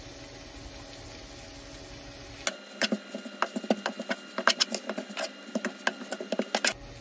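A wooden spatula tapping and scraping against a nonstick frying pan while fried rice is stirred and tossed. It starts about two and a half seconds in as a run of quick, irregular taps and stops shortly before the end.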